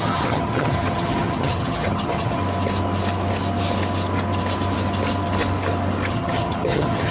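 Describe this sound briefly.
A wooden spoon stirring and pressing a stiff, crumbly paste of ground almond, icing sugar and egg white in a stainless steel bowl, making faint, irregular scrapes and scuffs. A steady electrical hum runs underneath.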